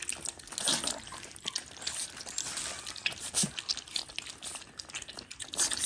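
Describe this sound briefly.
Several Shiba Inu puppies eating kibble together from one feeding pan: a busy, irregular patter of small crunches and chewing noises.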